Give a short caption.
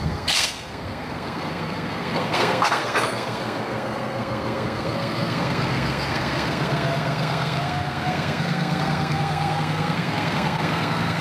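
Diesel locomotives working a rail yard.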